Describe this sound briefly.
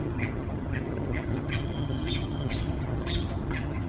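Pileated woodpecker pecking at a tree trunk: irregular sharp knocks in short loose clusters with pauses between, over other birds chirping and a steady high insect drone.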